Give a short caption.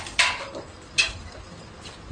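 Scattered light metallic clinks and knocks, a few at a time, from a new Yamaha Tracer 9 motorcycle being taken off its stand and wheeled by hand.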